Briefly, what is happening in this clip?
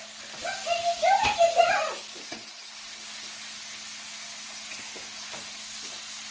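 Chopped vegetables and spices frying in a stainless steel pan with a steady sizzle while raw minced meat is tipped in from a sieve, over a faint steady hum.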